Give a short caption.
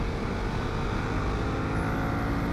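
Ducati 1198's V-twin engine running while the motorcycle is ridden.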